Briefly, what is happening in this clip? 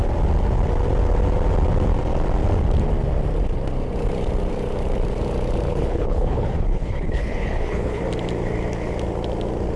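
Racing engine running hard at high revs, its pitch rising and falling as it accelerates and slows through the corners.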